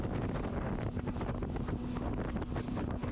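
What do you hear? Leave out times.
Personal watercraft engine running steadily at speed, a constant hum under heavy wind noise on the microphone and rushing water.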